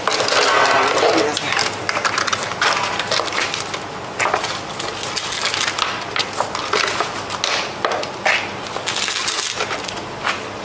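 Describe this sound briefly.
Dense, irregular crunching and crackling that runs on with many sharp clicks.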